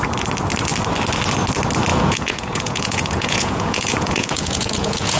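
Campfire crackling: irregular sharp pops and snaps of burning wood over a soft hiss.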